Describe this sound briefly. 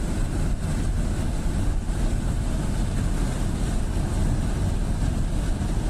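Steady rumble of a vehicle driving along a gravel road, heard from inside: engine, tyre and road noise, heaviest in the low end.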